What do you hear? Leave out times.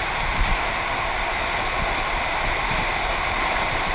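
Steady rushing noise of a Mongoose mountain bike riding fast on an asphalt road: wind buffeting the action camera's microphone along with tyre noise, and a few brief knocks.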